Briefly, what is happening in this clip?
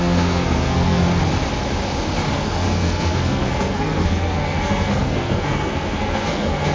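A bushfire burning through forest: a loud, continuous roar with a deep rumble underneath.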